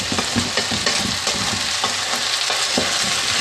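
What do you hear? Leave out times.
Uncooked rice grains sizzling and being toasted in oil in a metal pan, stirred and scraped with a wooden spoon.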